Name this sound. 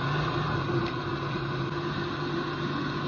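blender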